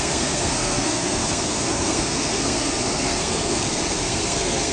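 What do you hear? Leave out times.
Swollen river water pouring over a low concrete weir and churning below it: a loud, steady rush of falling water.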